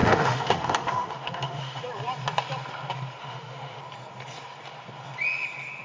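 Ice hockey play heard close up from a goalie's mask: a loud rushing scrape or impact at the start, then scattered sharp clicks of sticks and skates on the ice over a steady arena hum. A referee's whistle is blown once about five seconds in, held about a second.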